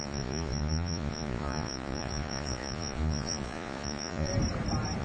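Crickets chirping in a fast, even pulse of about six chirps a second, over a low, uneven rumble.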